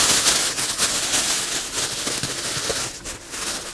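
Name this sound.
plastic bag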